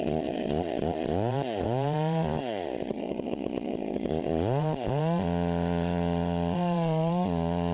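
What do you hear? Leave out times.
Two-stroke chainsaw running hard as it cuts into a tree trunk. The engine note dips and recovers several times as the chain bites into the wood and is eased back.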